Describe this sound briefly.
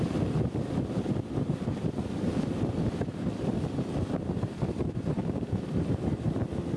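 Vespa scooter ridden at speed, its engine half-buried under wind buffeting on the helmet-mounted microphone.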